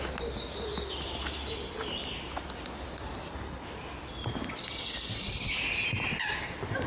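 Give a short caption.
Songbirds chirping and singing.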